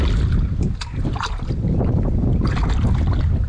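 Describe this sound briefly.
Feet wading through shallow, muddy water, sloshing and splashing in several bursts, over a steady rumble of wind on the microphone.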